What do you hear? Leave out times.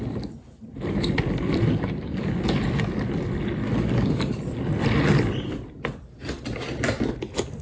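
Wooden toy train cars rolling along wooden track: a steady rattling clatter of wooden wheels over the track, with a few sharp clicks and three brief lulls.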